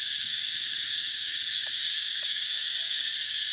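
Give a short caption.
Steady chorus of insects, an unbroken high-pitched drone that holds the same level throughout.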